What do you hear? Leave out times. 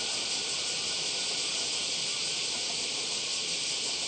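JR West 225 series electric train pulling away from the platform.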